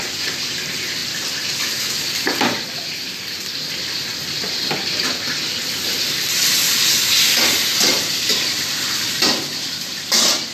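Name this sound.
wok frying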